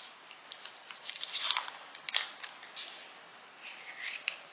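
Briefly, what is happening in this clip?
Close-miked food-prep sounds: scattered short scrapes, taps and crinkles as a butter knife spreads cream cheese over a crisp toasted bagel and the toppings are handled.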